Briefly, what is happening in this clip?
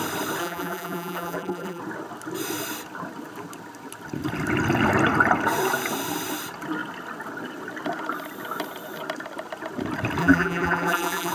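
Scuba diver's breathing heard underwater through the regulator.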